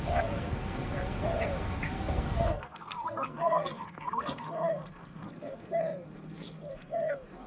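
Pigeon calling: a run of short, falling cooing notes, a little under two a second, with a few higher chirps from other birds. A steady background hiss cuts out about two and a half seconds in.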